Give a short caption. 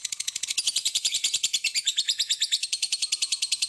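Fischer's lovebird giving its long chattering call (ngekek): a very fast, high-pitched trill.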